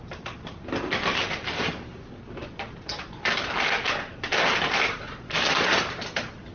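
Crinkly snack-chip bag rustling and crackling in several short bursts as it is opened and handled.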